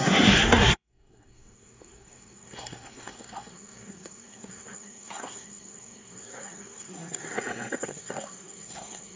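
A loud rustle of handling noise cuts off abruptly about half a second in. Then comes steady high insect chirring, with scattered light knocks and clicks of hands and fishing gear against a plastic kayak.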